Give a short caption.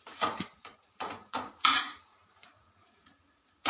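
Stainless steel spoon and ladle clinking and scraping against a steel plate and a steel serving bowl while food is dished out: a series of short, sharp clinks spaced irregularly.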